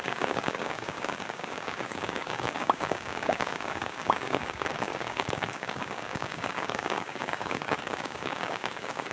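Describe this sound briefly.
Steady rain: a dense, even patter of drops with scattered louder single drips.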